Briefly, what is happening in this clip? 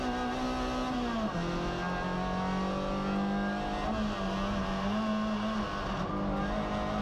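Race car engine heard from onboard, running hard under load with its pitch climbing slowly.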